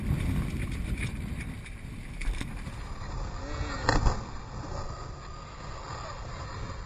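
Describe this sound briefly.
Strong wind buffeting the microphone with the sea rushing along a sailing yacht's hull, in gusts.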